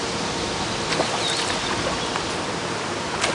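Steady rush of river current in rapids, with a few short splashes from a large brown trout thrashing at the surface near the landing net.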